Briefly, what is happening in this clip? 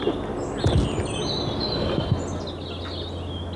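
Outdoor ambience of birds chirping over steady background noise.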